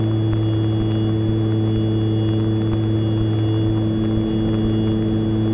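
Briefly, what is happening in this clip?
Steady drone of an Aerostar 602P's twin piston engines and propellers heard inside the cabin, with a faint high whine held above it.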